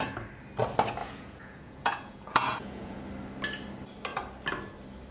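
Metal clinks and knocks from an aluminium pressure cooker's lid and whistle weight being handled: several short sharp clicks spread unevenly over a few seconds.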